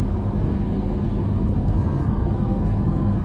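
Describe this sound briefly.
Steady low rumble of a car's tyres and engine heard from inside the cabin while cruising at highway speed.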